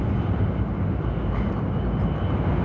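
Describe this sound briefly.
Cabin noise inside a Taiwan High Speed Rail 700T trainset running between stations: a steady rumble and rush of wheels and air.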